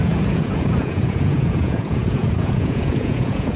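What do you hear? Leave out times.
Small motorcycles and scooters running in a convoy, heard from a moving motorcycle, with wind rumbling steadily on the microphone.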